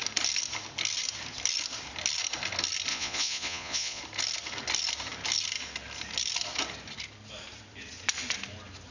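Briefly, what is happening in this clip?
Hand ratchet wrench clicking in quick repeated strokes as a bolt on a motorcycle's rear axle area is backed out.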